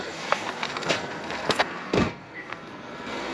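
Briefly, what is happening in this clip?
Someone getting out of a car with gear: the door opening and a clatter of clicks and knocks from handling a bucket and tongs.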